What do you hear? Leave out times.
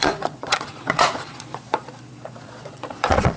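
Black plastic case of a Fleshlight Launch being pried apart by hand, its snap-fit clips and shell halves clicking, creaking and cracking in irregular clusters of sharp clicks.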